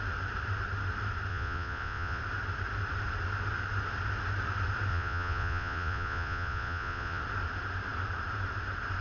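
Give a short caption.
Motorcycle riding at a steady road speed: a constant rush of wind noise over the camera with a low engine drone underneath, holding even throughout.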